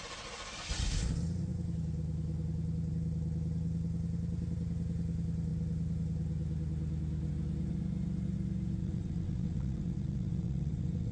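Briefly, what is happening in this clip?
A V8 with a catless Magnaflow exhaust is cold-started.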